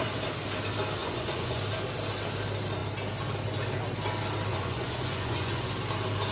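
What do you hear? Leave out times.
Automatic screw and bonded washer assembly and packing machine (Zen-Young ZYL-75) running: a steady low hum with a hiss of machinery.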